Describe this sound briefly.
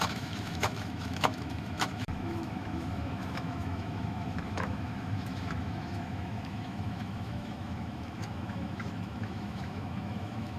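Kitchen knife chopping fresh herbs on a plastic cutting board.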